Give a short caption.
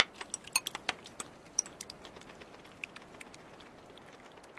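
Eating noises at a table.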